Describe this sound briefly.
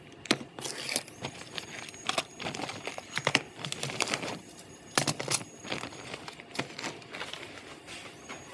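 Irregular clatter of sharp clicks and knocks as dental lab gear is handled and set down on a bench: a stainless steel instrument cassette and a plastic storage box.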